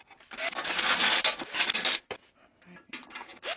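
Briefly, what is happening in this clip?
Metal parts being handled: sharp clanks and knocks with scraping and rubbing of steel on steel, in several separate bursts with short silences between them.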